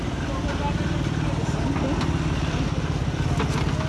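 A vehicle engine running steadily, a low even rumble, with a few light metallic clinks of aluminium pots being handled, about two seconds in and again near the end.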